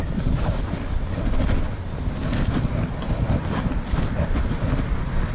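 Wind buffeting a GoPro's microphone through a windsock: a steady, fluttering low rumble.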